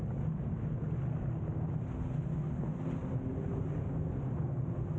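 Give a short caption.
Jet ski engine running steadily under way, with wind buffeting the microphone.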